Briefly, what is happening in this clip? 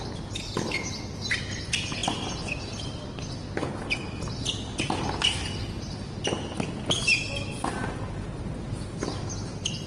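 Tennis point on a hard court.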